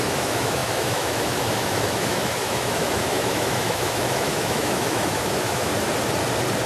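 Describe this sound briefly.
Mountain stream rushing over boulders.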